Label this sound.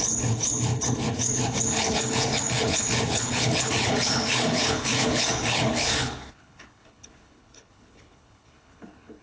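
workshop tools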